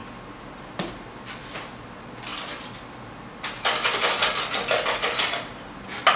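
Small hard objects being handled, starting with a few separate clicks and taps. Then come two bursts of rapid clattering: a longer one about three and a half seconds in and a shorter, louder one near the end.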